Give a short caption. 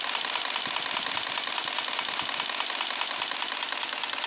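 EIWI model twin-cylinder horizontal steam engine running at speed, with a rapid, even clatter from its turning crank and rods.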